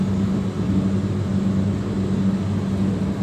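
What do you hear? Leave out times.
Steady low mechanical hum over a constant hiss, with no change or break.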